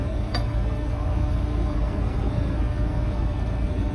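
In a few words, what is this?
machinery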